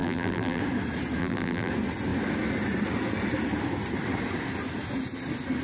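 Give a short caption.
Freight train wagons rolling past close by: a steady loud rumble of steel wheels on the rails, with rhythmic clickety-clack from the wheelsets.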